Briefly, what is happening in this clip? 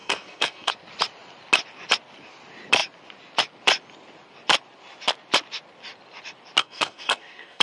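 Boxing-glove punches landing in sharp slaps, thrown in quick combinations of two and three, with short pauses between.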